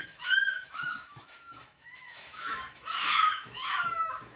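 Newborn Rajapalayam puppies, a few days old, squeaking and whimpering in a string of short, high-pitched cries while nursing. The loudest cry comes about three seconds in.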